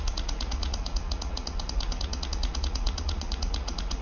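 A key pressed over and over, giving a quiet, steady run of clicks several times a second, as the down arrow scrolls a calculator menu.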